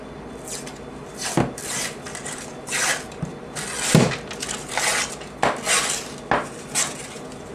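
Metal sheet pan clattering as it is handled and set down on the counter: a run of sharp knocks and short scrapes, the loudest knock about four seconds in.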